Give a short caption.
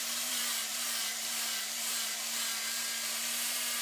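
Electric angle grinder with a sanding pad running steadily, a motor whine over the hiss of the abrasive rubbing on the knife's steel blade and wooden handle.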